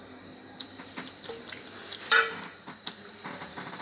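Scattered clinks and knocks of crockery and cutlery in a restaurant. The loudest is a sharp ringing clink a little over two seconds in.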